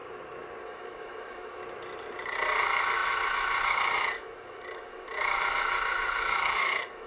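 Steel twist drill bit ground against the spinning abrasive disc of a disc sander: two grinding passes of about two seconds each with a brief touch between them, over the steady run of the sander's motor. The bit's lip is being dressed because it was ground heavy on one side.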